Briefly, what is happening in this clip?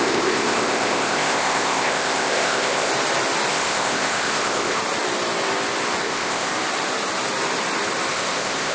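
Single-cylinder Briggs & Stratton lawnmower engine, fed oxygen with its fuel and no throttle, running flat out at about 9,200 rpm: a loud rushing hiss over the engine note.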